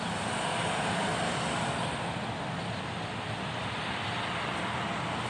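Steady, even hum of distant city noise, with no distinct events standing out.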